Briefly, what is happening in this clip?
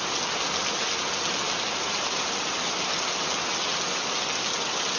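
Steady rain falling: a dense, even hiss that holds at one level, with scattered faint drop ticks.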